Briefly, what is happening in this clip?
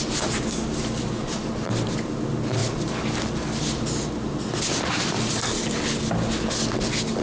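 Soft knocks and taps from hands working a leg and hip on a chiropractic treatment table.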